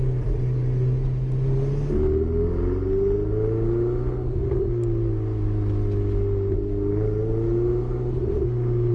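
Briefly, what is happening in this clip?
Ferrari 488 Spider's twin-turbo V8 engine and exhaust under hard driving, the pitch repeatedly rising and falling as it revs up and changes gear.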